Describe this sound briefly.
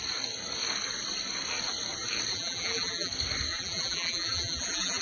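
Insects chirring steadily in a high, continuous drone.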